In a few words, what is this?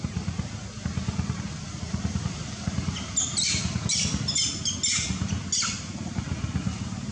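monkey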